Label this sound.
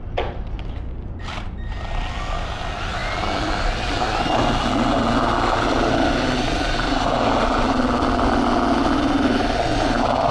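drill mixer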